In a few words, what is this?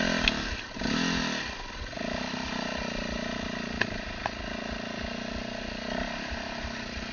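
dirt bike engine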